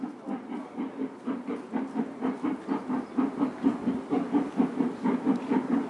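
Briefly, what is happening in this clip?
Steam locomotive hauling a train of coaches, its exhaust chuffing in a quick, even rhythm.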